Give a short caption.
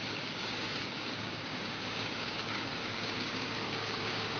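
Claas Lexion 480 combine harvester with a sunflower header running as it harvests, growing steadily louder as it comes closer.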